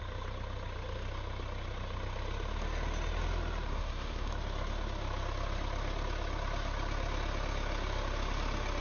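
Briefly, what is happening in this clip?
Sonalika RX 55 tractor's diesel engine running steadily under load as it pulls a mouldboard plough through the soil.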